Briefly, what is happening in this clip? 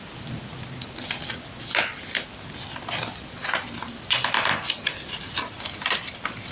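A sheet of origami paper being folded and creased by hand on a tabletop.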